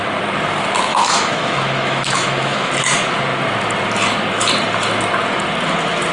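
A dog chewing a raw carrot, with several short crunches spread over a few seconds, the loudest about a second in.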